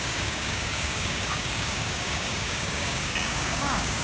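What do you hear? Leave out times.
Waterfall and the fast creek below it, a steady, even rush of falling and running water.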